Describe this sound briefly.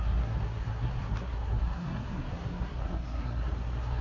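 Busy city road traffic, a steady mix of car and bus engines and tyre noise.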